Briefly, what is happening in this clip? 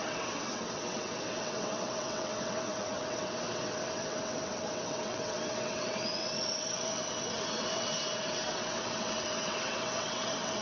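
Jet aircraft turbine running, a steady rushing noise with a constant hum.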